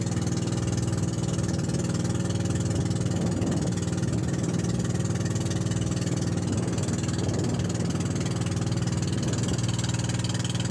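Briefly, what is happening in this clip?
Engine of a motorised outrigger boat running steadily underway, a constant low drone that holds the same pitch and level throughout, with water and wind hiss over it.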